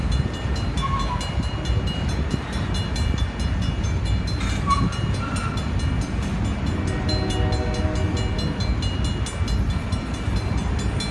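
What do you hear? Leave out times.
Union Pacific freight train's tank cars and covered hopper cars rolling past: a steady, heavy rumble of steel wheels on rail.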